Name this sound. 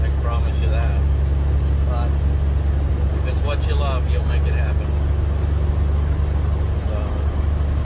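truck engine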